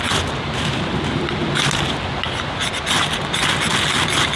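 Knife spine scraping down a ferro rod, a series of sharp rasping strikes coming faster near the end, throwing sparks onto a tinder bundle to light a fire.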